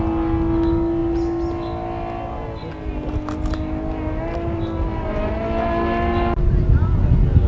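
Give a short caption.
Engine and propeller of a large radio-controlled model aircraft droning steadily in flight.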